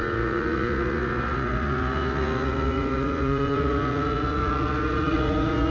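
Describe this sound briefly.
Tuned 70cc Athena two-stroke engine of a 1967 Zündapp 517 moped running hard at high revs, its pitch climbing steadily as speed builds.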